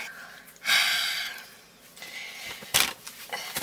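A woman's loud breathy exhale, a huff, about a second in, then a few light clicks and rustles near the end.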